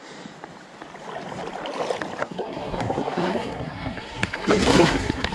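Water splashing and sloshing as a hooked rainbow trout thrashes at the surface close by. It builds from about a second in and is loudest about five seconds in.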